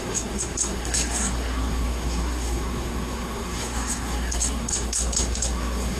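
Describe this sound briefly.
A metal spoon clicking lightly against a metal bottle cap as embossing powder is spooned into it.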